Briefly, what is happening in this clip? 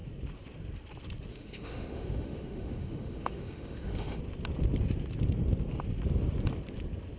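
Mountain bike rolling fast down a dirt trail, heard from a bike-mounted action camera: low rushing wind buffeting and tyre rumble that surges and eases with speed, with scattered sharp clicks and rattles as the bike hits bumps.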